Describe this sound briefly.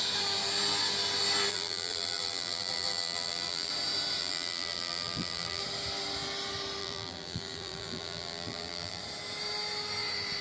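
Align T-Rex 450 electric RC helicopter in flight: the high whine of its electric motor and gears over the rotor's whir, the pitch shifting as it manoeuvres. It grows fainter as it climbs away.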